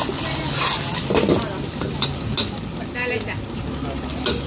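Thai egg omelette frying in oil in a wok, with a steady sizzle. A metal spatula scrapes along the wok and clicks against it four times.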